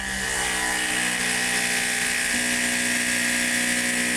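Small electric pump running with a steady whir as it circulates cooling water through a distillation condenser. It grows louder over the first second, then holds steady.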